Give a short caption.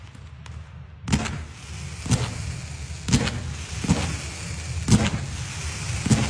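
Fireworks display going off.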